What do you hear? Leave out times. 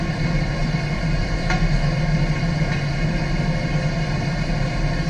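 Steady low mechanical hum with a rushing noise underneath, from the fish tank's water circulation and pumps.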